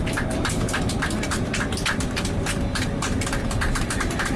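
Airbus A380 cabin noise on final approach: a steady low rumble of engines and airflow, with a rapid, irregular crackle of sharp clicks over it.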